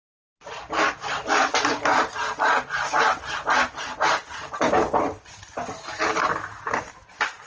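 Hand saw cutting a bamboo pole: rasping back-and-forth strokes about two a second, starting about half a second in and turning slower and irregular about halfway through.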